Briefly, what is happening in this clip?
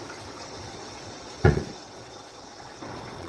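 Kitchen cooking sounds: a steady liquid hiss with scattered sharp knocks of utensils against pots and dishes.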